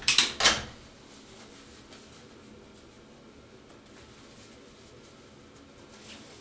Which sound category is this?
Sound effects > Human sounds and actions